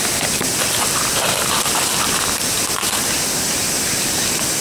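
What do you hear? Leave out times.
Plastic tarp crinkling and crackling under a cat's claws as it scrambles up onto it.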